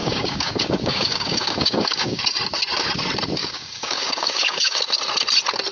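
Sled sliding and scraping over snow, with wind buffeting the phone's microphone: a deep rumble that thins after about a second into scattered scrapes and crackles.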